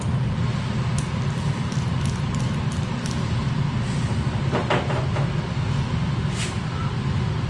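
Light metallic clicks and clinks as differential pinion bearing parts are handled, with a short cluster of clinks about five seconds in, over a steady low shop hum.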